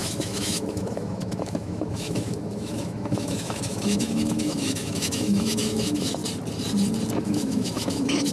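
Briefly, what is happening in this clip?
Stiff broom bristles scrubbing thick fibered foundation coating onto a concrete block wall, in repeated scraping strokes; the coating is extremely hard to spread.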